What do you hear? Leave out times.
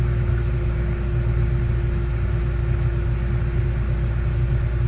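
Malibu Flightcraft towboat's inboard engine running steadily at speed under the rush of water spray from bare feet skimming the surface.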